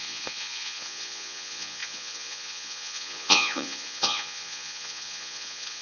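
Dahi pakora (yogurt-batter fritters) shallow-frying in hot oil in a non-stick pan, a steady sizzle. Two brief, louder sounds come a little past the middle.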